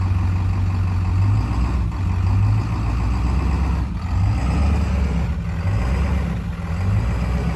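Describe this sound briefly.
Off-road vehicle engine running at low revs while crawling, its drone rising and falling, with a few sharp knocks along the way.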